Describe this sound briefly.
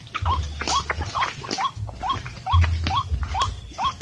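White-breasted waterhen calling.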